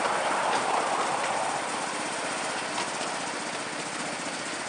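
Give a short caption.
Ride-on miniature railway train running along its track, heard from the carriage behind the locomotive.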